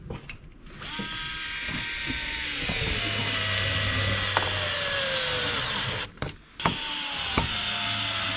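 Cordless screwdriver driving screws that fasten a round electrical box to wood siding. The motor whine slowly drops in pitch as each screw pulls in, stops briefly about six and a half seconds in, then runs again.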